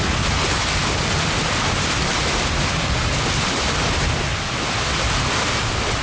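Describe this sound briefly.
Wind blowing, with a steady rushing noise and low rumbling buffets on the microphone.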